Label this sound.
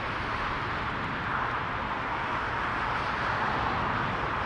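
jet engine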